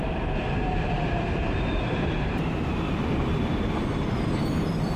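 Hyderabad Metro electric train running: a steady, continuous rail noise with faint thin whining tones that become more noticeable near the end.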